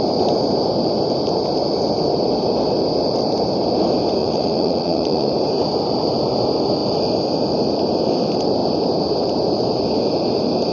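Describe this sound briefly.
Steady hissing roar of a portable gas camping stove's burner under a pot of boiling instant noodles, unbroken and even throughout, with a constant thin high tone above it.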